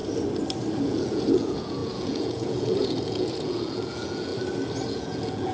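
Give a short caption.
Large-scale garden railway freight train rolling past on outdoor track: a steady rumble of wheels and a steady whine that grows louder as the cars pass.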